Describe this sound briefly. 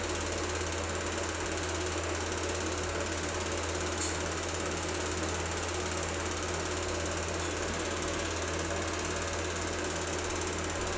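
Cine film projector running steadily, the continuous mechanical sound of its motor and film-advance mechanism.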